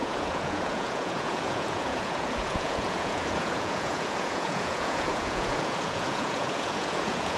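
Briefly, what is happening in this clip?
Shallow, rocky river riffle rushing steadily over stones.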